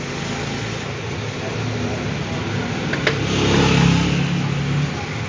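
A motor vehicle passing, its engine swelling up about three seconds in and fading away near the end, over a steady background hum. A single sharp click sounds just before the swell.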